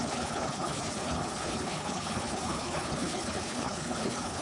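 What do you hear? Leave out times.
John Deere No. 5 sheller running, driven by a half-scale Case 65 steam engine: a steady mechanical clatter with a few sharper knocks now and then.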